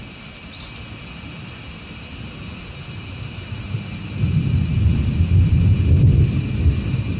Cicadas, thunder, and a few birds on a dark Sunday afternoon in Takano Playground. It was raining very lightly, and no children playing.